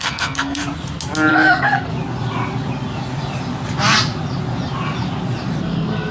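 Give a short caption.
Chickens clucking at intervals.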